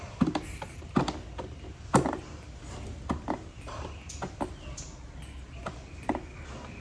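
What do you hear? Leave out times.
Scattered short clicks and smacks of a baby monkey sucking at a milk bottle.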